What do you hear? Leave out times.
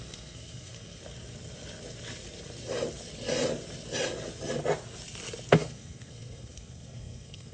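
Four eggs sizzling steadily as they fry over easy in a nonstick frying pan. A few knocks and clatters of the pan being handled on the glass-top stove.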